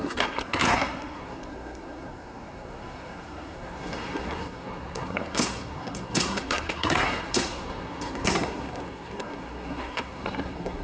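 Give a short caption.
Skateboard rolling over concrete paving, with repeated sharp pops and clacks as the tail snaps down and the board lands back on the ground during switch ollie late flip attempts.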